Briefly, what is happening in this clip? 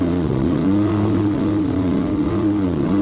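Off-road race car's engine heard from inside the cab, revving up and down continuously as the throttle is worked over rough terrain.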